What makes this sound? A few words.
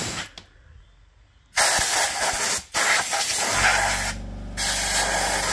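air blow gun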